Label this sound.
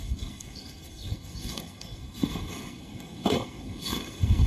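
click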